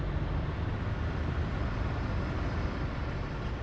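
Steady city street traffic noise with a heavy low hum of vehicle engines, and a few faint clicks near the end.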